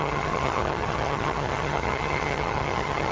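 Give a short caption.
Docklands Light Railway train running through a tunnel: steady wheel-on-rail rumble with an electric traction motor whine that glides up in pitch as it gathers speed.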